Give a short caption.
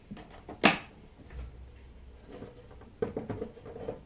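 Packaging being handled as a boxed portable turntable is unpacked: light knocks and rustling of cardboard, foam and tissue paper.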